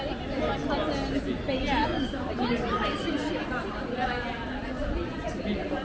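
Chatter of passers-by on a busy pedestrian street: several voices talking at once, none standing out, over a low steady rumble.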